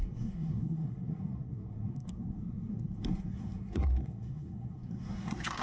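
Water splashing beside a fishing kayak as a small lingcod drops into the water next to the hull, near the end. A single sharp knock comes about three and a half seconds in, over a low steady hum.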